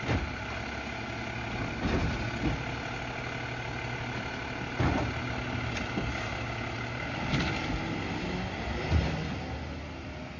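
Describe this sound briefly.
Mack LEU garbage truck with a Labrie Helping Hand automated side arm: the diesel engine and hydraulics run steadily, with knocks and clunks as the arm sets a recycling cart back down.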